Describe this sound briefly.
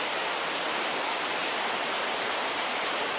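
Mountain stream cascading over boulders in a steady, loud rush of white water.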